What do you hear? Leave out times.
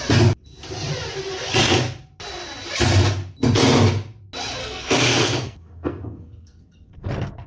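A power drill-driver running in several short bursts.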